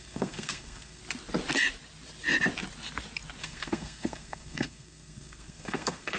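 A woman crying quietly, with short sobs and sniffs, among scattered small clicks and knocks.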